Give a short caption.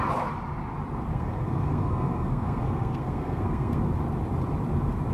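Car driving on a tarmac road, heard from inside the cabin: a steady rumble of engine and tyre noise.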